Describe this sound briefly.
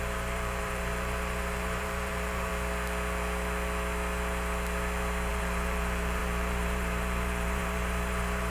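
Steady electrical hum with static hiss and several faint steady tones on an open Apollo air-to-ground radio channel, with no voice on the loop.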